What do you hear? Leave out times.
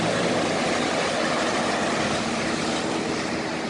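Ocean surf breaking and washing over rocks, swelling and easing with each wave.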